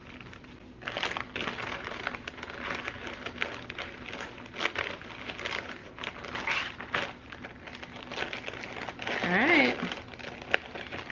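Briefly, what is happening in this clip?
Plastic zip-top bag crinkling and rustling as handfuls of washed lettuce are packed into it, with irregular crackles throughout.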